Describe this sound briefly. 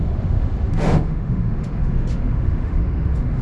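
Steady low rumble of city traffic from the streets below.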